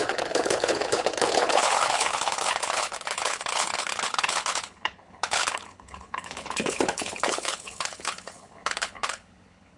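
Many glass marbles rolling and clacking together down a marble run in a dense clatter. About four and a half seconds in it thins to a few separate clicks of single marbles, and it stops near the end.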